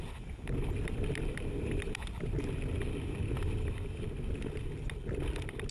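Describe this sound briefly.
Mountain bike descending a dirt trail at speed: a steady rumble of tyres and wind buffeting the microphone.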